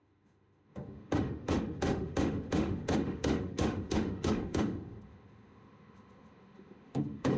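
Body hammer striking a welded sheet-steel patch panel: a steady run of sharp metallic taps, about three a second. The taps start about half a second in, stop for about two seconds past the middle, and start again near the end.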